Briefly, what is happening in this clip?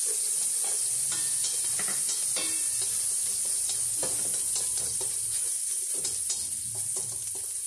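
Minced garlic sizzling in oil in a wok, with wooden chopsticks clicking and scraping against the pan as it is stirred; the sizzle softens a little over time.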